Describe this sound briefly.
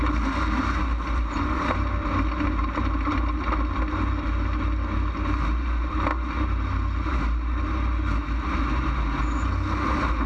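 Dirt-track race car's engine running hard at racing speed, heard close from a hood-mounted camera, a steady loud drone with a heavy low rumble and wind noise.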